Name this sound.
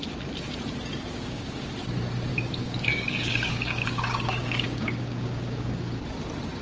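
pouring milk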